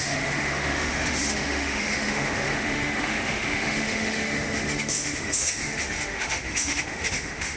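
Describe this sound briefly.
Freight train of open-top steel coal wagons passing close by: a loud, steady rumble of wheels on rail, with a continual clatter of clicks as the wheelsets cross rail joints.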